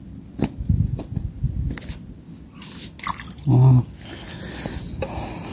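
Handling noise on a body-worn camera: a few sharp knocks and clicks, a brief low hum about three and a half seconds in, then cloth rubbing over the microphone near the end.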